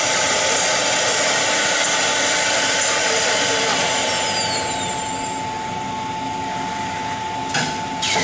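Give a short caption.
Four-spindle CNC router's spindles running as it machines particle board, a steady loud whir.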